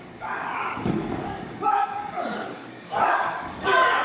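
Performers yelling and grunting in a staged fight, with thuds of feet and bodies hitting gym mats and a foam vault block. A loud burst comes near the end.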